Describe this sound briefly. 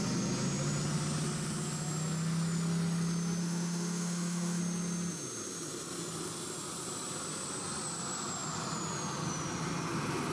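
A model jet's turbine running with a high whine that wavers up and down in pitch as the RC L-39 taxis.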